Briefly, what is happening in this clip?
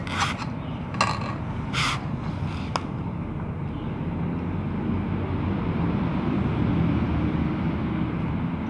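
Cats eating rice and fish from plastic tubs.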